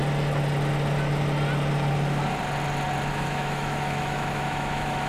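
A steady low mechanical hum, with a fainter higher tone over it, dipping slightly in level about two and a half seconds in.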